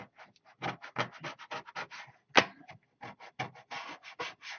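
Quick, short scratching strokes on a hard desktop, several a second, as bits of melted and hardened embossing powder are scraped off the desk. One sharp click about halfway through is the loudest sound.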